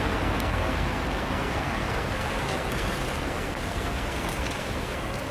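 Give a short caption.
Steady rushing ambient noise with a low rumble underneath, like running water.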